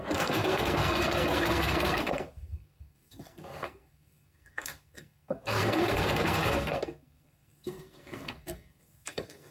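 Privileg Nova sewing machine running in two short bursts, about two seconds and then a second and a half, stitching the widest zigzag on cotton fabric. A few faint clicks and taps come between and after the runs.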